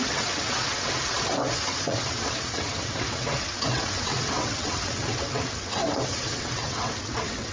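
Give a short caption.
Chopped onion sizzling in hot oil in a metal kadhai, frying towards brown.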